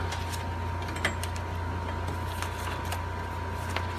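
Light taps and rustles of stiff cardboard paper being handled and pressed on a table, a few faint clicks scattered through, over a steady low hum.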